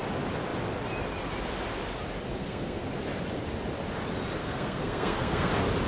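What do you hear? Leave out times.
Sea waves surging and breaking on a shore, with wind.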